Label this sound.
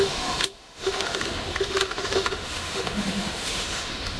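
ambience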